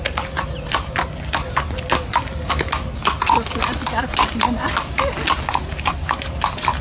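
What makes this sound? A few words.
horse hooves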